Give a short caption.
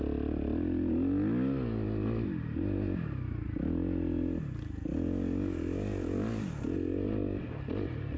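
Dirt bike engine being ridden hard, revving up and down over and over as the throttle is worked.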